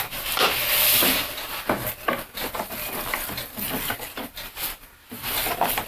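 Steel spoon stirring thick rice-and-coconut batter in a steel bowl, mixing sugar into the risen palappam batter: soft swishing with scattered light clicks of the spoon against the bowl.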